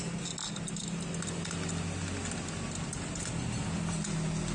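Ignition coil packs being fitted onto a Mazda CX-3 engine by hand: scattered light plastic-and-metal clicks and rattles, over a steady low hum.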